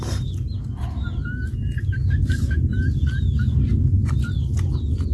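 Birds chirping: a run of short repeated notes through the middle, with small high chirps throughout, over a steady low rumble. Scattered sharp clicks and smacks from people eating with their hands.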